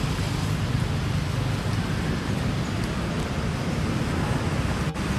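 Steady outdoor background noise, an even rushing hiss over a low hum, with a few faint ticks and a brief dropout about five seconds in.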